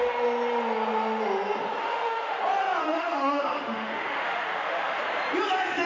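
A man's voice through a stage microphone, drawing out long sung notes rather than ordinary speech, with audience noise underneath.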